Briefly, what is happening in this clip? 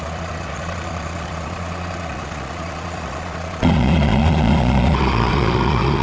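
Steady engine idling, its pitch and level switching abruptly several times.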